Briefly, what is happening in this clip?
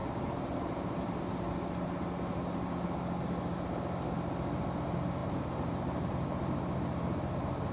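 Diesel express train's underfloor engine running under load as the train travels, heard from inside the passenger cabin along with the running noise of the wheels on the rails. The engine drone is steady, with its note shifting slightly a few times.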